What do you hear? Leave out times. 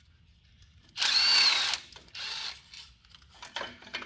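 Tools working loose exhaust manifold bolts.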